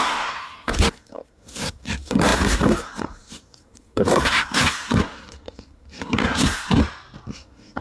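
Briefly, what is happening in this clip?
XM1014 (Benelli M4) gel blaster toy shotgun being handled and worked, giving dense runs of mechanical clicks and clacks.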